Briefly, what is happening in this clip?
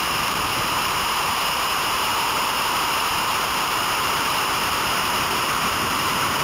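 Hybrid rocket motor burning through its climb, heard from on board the rocket.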